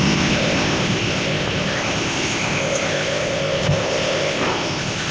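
Kobelco SK140LC crawler excavator's diesel engine running steadily under working load, with a thin steady whine from its hydraulics as the arm swings; the low engine hum eases a little midway.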